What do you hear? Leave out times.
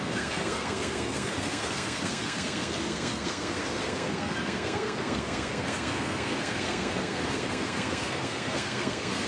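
Freight train of covered hopper cars rolling past close by: a steady, loud rumble of steel wheels on rail with a continual clicking as the wheels pass over the track.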